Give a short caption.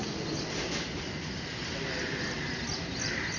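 Freight train of flat wagons rolling slowly past: a steady rumble and rattle of wheels on the rails.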